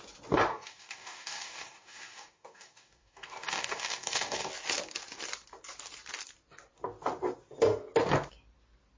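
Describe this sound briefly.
Plastic and foil packaging of Gavottes crêpe biscuits crinkling and rustling as the packets are handled and taken out of their metal tin. Several sharp knocks are mixed in.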